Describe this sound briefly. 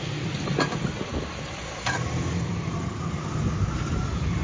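Steady low rumble of street traffic.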